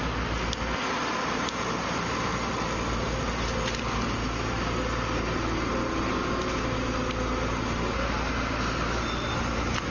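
Samsung wheeled excavator's diesel engine running steadily under load as it digs and swings a bucket of dirt, with a few sharp clanks.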